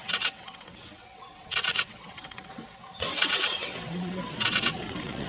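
Four short bursts of rapid clicks about a second and a half apart, a camera shutter firing in continuous mode, over a steady high-pitched insect drone.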